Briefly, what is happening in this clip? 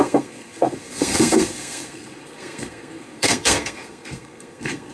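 Beekeeping work at an open wooden hive: scattered knocks, clicks and scrapes of handling on the frames.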